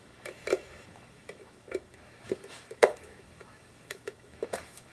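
Plastic anatomical model skull being opened: a series of about ten irregular sharp clicks and knocks as the skull cap's small metal clips are unhooked and the plastic cap is lifted off. The loudest knock falls a little past the middle.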